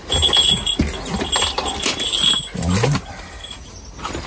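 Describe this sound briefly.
A hawk's bell jingling in short bursts again and again as the bird moves about, mixed with sharp knocks and thumps.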